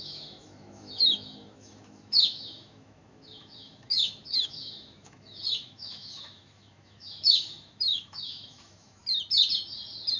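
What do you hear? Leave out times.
Caged Lombok white-eye (pleci Lombok, kecial kuning) singing.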